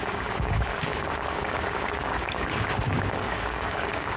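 Hot oil sizzling around rounds of wheat-flour and jaggery dough as they deep-fry in a pan: a steady hiss with a dense patter of tiny pops.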